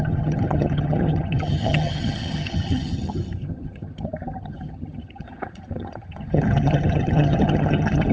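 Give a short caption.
Scuba diver breathing through a regulator underwater, heard through the camera housing.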